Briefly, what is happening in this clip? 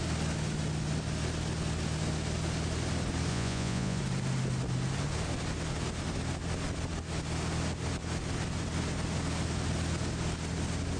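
Tow boat's engine running steadily at speed under a rush of wind and water.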